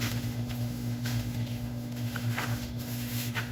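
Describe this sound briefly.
Gloved hands kneading yeast dough on a countertop: irregular soft slaps and clicks of dough and gloves against the counter, many times over. A steady low hum runs underneath and is the loudest sound throughout.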